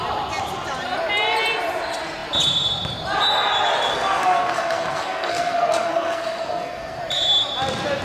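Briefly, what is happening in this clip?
Indoor volleyball play in a large gym: players' voices calling out, the ball being struck several times, and brief high-pitched squeaks, all with the echo of a large hall.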